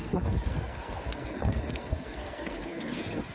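Wind buffeting the microphone in uneven low rumbling gusts, with a few light clicks.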